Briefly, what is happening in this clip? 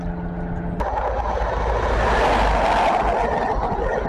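CrossCountry High Speed Train's Mk3 coaches passing close at speed.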